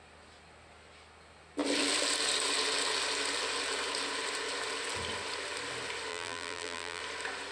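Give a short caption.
Sliced taro root (arbi) hitting hot oil in a pot.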